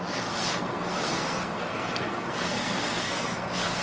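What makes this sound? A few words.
breathing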